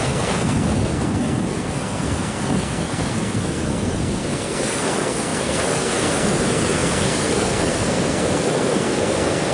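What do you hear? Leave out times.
Ocean surf breaking and washing up a sandy beach in a continuous surging rush, with wind buffeting the microphone.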